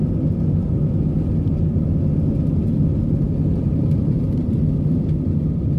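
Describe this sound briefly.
Airbus A319 jet engines at takeoff thrust, heard from inside the cabin during the takeoff roll and climb-out: a loud, steady rumble with a constant hum.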